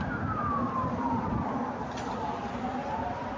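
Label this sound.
siren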